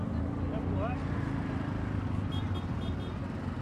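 Busy street ambience: a steady hum of car and motor-rickshaw traffic with voices in the background, including a brief raised call about a second in and a few short high pips a little later.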